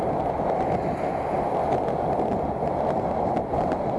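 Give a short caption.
Steady rush of wind buffeting the microphone of a camera on a moving motorcycle, with road and engine noise underneath.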